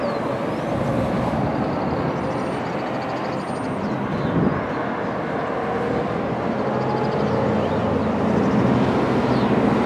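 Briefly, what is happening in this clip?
Road traffic going by, with a steady noise of engines and tyres.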